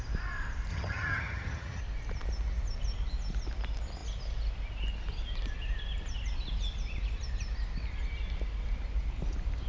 inside the pool, mariborski otok - light rain, puddles